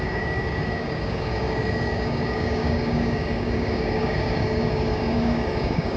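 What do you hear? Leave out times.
Jet airliner engines running with a steady whine over a low rumble.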